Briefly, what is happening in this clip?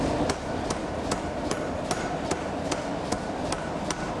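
Mechanical forging hammer pounding a red-hot knife blank on the anvil in a rapid, steady run of blows.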